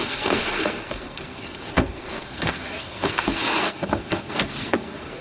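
A folding fabric windshield sunshade being fitted against a car windshield: a rustle of the fabric at first, then a string of light knocks and clicks, the sharpest about two seconds in.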